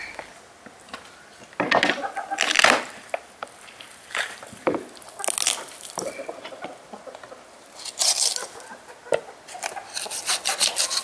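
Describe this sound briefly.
Kitchen knife cutting up a raw chicken on a wooden cutting board.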